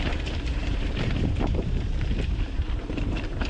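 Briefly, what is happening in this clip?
Mountain bike riding down a dirt trail: a steady rumble of tyres over ground and roots, with the rattle of the bike and many short clicks and knocks.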